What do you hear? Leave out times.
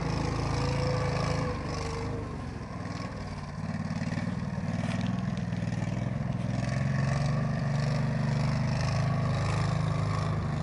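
Coot ATV's small engine running steadily as the machine drives over the forest floor, its note rising and falling with the throttle.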